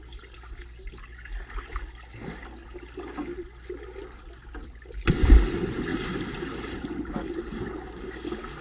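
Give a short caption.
Muffled rush and gurgle of water and bubbles heard by a camera under the water, as swimmers plunge and kick and churn up bubble clouds.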